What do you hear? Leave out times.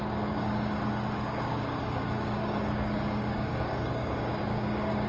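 Vertical milling machine running in slow gear while a roughing end mill cuts a notch in a metal bracket, the table hand-fed: a steady motor hum under an even cutting noise.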